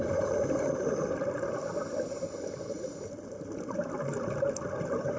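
Ambient sound recorded underwater: a steady, muffled rumble of water noise.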